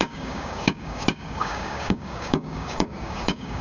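Dead blow hammer striking the metal cover plate of an excavator's HY-DASH final drive, about two blows a second, unevenly spaced, working the plate into its housing until it seats.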